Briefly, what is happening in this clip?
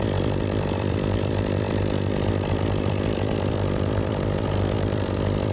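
A small engine running steadily at a constant speed.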